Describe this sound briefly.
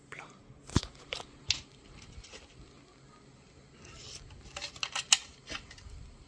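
Handling noise: scattered clicks, taps and rustles as a plastic-framed circuit board and its housing are moved about on a paper towel.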